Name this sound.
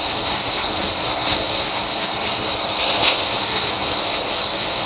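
outdoor ambience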